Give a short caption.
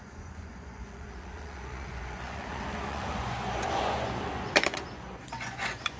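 Honda GX50 four-stroke brush-cutter engine being pull-started.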